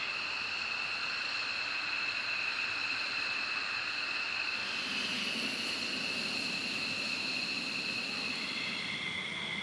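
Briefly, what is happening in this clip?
High, steady turbine whine from jets and ground equipment on a fighter flight line.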